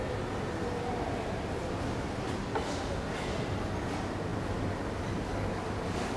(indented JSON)
{
  "title": "ONE MALL، Wadi Al Shaheeniya St, Doha, Qatar - 01 Mall, Qatar",
  "date": "2020-02-28 16:36:00",
  "description": "One of a series of sound walks through Qatar's ubiquitous shopping malls",
  "latitude": "25.23",
  "longitude": "51.48",
  "altitude": "18",
  "timezone": "Asia/Qatar"
}